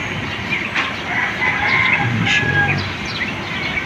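Birds calling: many short, quick chirps throughout, with a longer drawn-out call about halfway through.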